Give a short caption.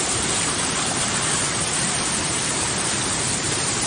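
Whitewater rapids of a mountain river rushing over boulders: a steady, full rush of water.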